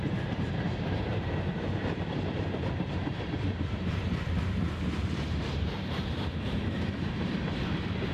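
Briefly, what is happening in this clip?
Freight cars of a mixed freight train, open hoppers and tank cars, rolling past close by: a loud, steady rumble of steel wheels on the rails.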